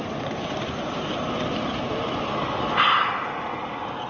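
Model trains running on an exhibition layout, a steady rolling noise mixed with hall background noise. About three seconds in, a single short, loud sound cuts through it.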